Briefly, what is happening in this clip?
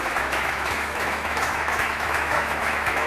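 A small audience applauding.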